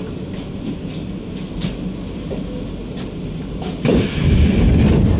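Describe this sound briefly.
Steady hum of a stopped C151A metro train.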